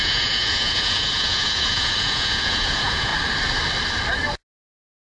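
A 1999 Ford F-250 Super Duty pulling at full throttle in a tug-of-war, its rear tyre spinning and squealing on the pavement, which makes a steady, loud noisy roar. The truck has open differentials front and rear, so the wheel losing traction spins. The sound cuts off abruptly about four seconds in.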